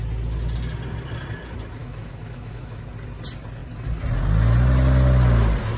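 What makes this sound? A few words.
diesel engine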